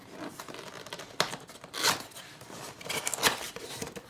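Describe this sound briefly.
A plastic toy gumball-machine bank being handled and slid out of its cardboard box, with cardboard scraping and the gumballs rattling against each other inside the clear plastic globe. The sound comes in irregular bursts.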